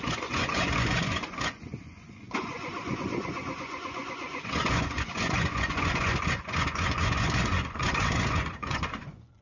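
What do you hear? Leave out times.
Ford 7.3 L V8 diesel being cranked on a cold start at about 10° without its block heater plugged in. The starter turns it over in two long spells with a short break between them.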